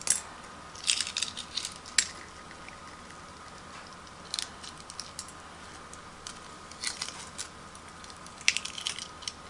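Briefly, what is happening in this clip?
Shell of a hard-boiled egg being cracked and peeled off by hand over a ceramic bowl.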